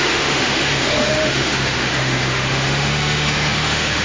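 ATV (quad bike) engine running steadily while riding, a constant low drone that holds the same pitch throughout.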